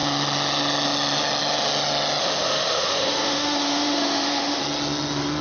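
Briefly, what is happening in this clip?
International pro field pulling tractor's engine running loud and building.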